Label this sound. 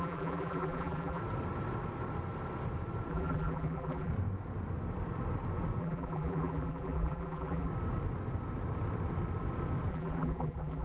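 car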